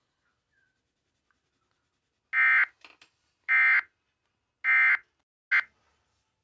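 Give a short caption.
Emergency Alert System SAME data bursts, six in a row: four short ones, the closing end-of-message codes of one warning.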